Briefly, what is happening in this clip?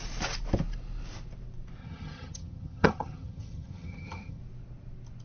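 Light handling noises on a tabletop: a few soft knocks and rustles as a poster is laid down and dice are set on it.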